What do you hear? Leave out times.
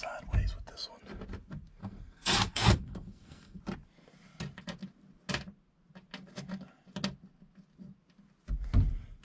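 Milwaukee cordless drill-driver driving the screws of a Bryant air handler's sheet-metal access panel, in several short bursts, with knocks and scrapes of the metal panel in between.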